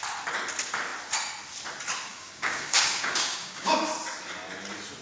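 Table tennis balls clicking off paddles and table tops in a quick, uneven run of sharp clicks, the loudest about three and four seconds in.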